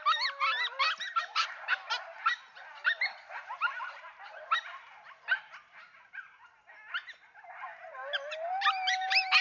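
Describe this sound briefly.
A pack of coyotes yipping and howling together, with long howls sliding down in pitch among rapid yips.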